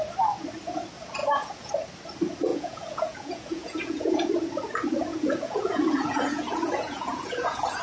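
Small forest stream gurgling and splashing over rocks, growing louder about halfway through, with scattered clicks and rustles from walking through undergrowth.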